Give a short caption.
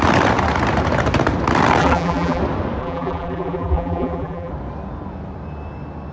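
Fireworks going off.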